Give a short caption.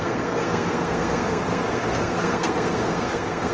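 Steady mechanical hum with a few fixed low tones, like a ventilation or air-conditioning fan, with a couple of faint clicks.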